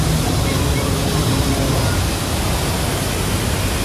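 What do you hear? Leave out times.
Torrent of water rushing and crashing down artificial canyon rocks in a theme-park flash-flood effect: a loud, steady rush with a low rumble underneath.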